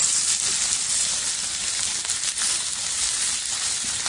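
Chunks of red potato sizzling in a frying pan over an open fire: a steady hiss with fine crackles running through it.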